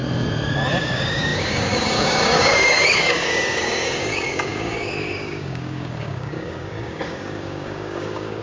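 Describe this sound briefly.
An RC Formula One car, converted from nitro to electric power, runs past with a high electric-motor and drivetrain whine.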